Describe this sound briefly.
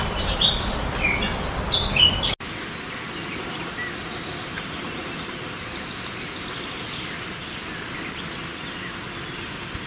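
Small birds chirping and singing over steady outdoor background noise.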